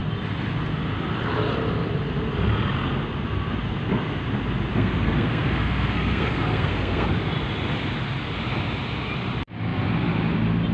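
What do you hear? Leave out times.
Road traffic on a wet street, with tyres hissing and vehicle engines running.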